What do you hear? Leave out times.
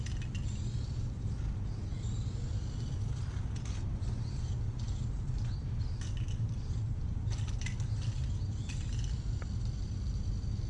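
Tamiya Dual Rider RC trike's small electric motor whining, the pitch rising and falling again and again as it speeds up and slows, with scattered sharp clicks. A loud steady low rumble lies under it all.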